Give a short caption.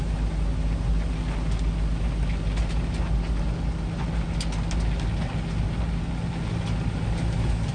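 Steady low rumble of a vehicle's engine and tyres on wet pavement, heard from inside the cabin while driving.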